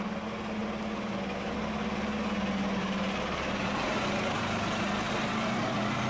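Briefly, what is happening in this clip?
Heavy fire apparatus engine running steadily.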